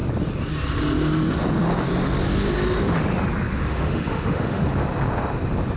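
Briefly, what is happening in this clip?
Honda CB500 motorcycle's parallel-twin engine running under way, heard from the rider's seat.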